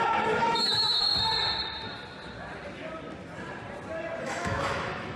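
Voices of wrestling coaches and spectators calling out in a large gym, over thuds of wrestlers' feet on the mat. About half a second in there is a high steady squeal lasting about a second.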